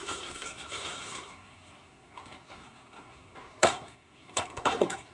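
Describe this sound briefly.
Bottled drinks poured in a steady stream into a large plastic jar of mixed drinks, liquid splashing into liquid.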